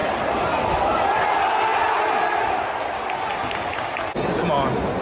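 Football stadium crowd: a loud, steady mass of many fans' voices, with a few sharp handclaps near the middle. The sound breaks off abruptly about four and a half seconds in and picks up again.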